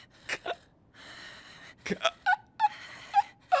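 A man's breathy laughter and gasps. There is a long breathy hiss about a second in, followed by several short, squeaky, high-pitched bursts.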